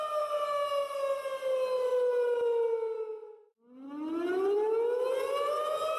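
Civil defense siren wailing. Its pitch falls steadily for about four seconds, cuts out for a moment, then rises back up to its full steady pitch near the end.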